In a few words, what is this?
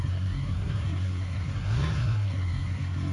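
motorcycle engine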